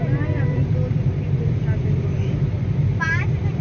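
Steady low road and engine rumble inside a moving car's cabin, with faint passenger voices in the background.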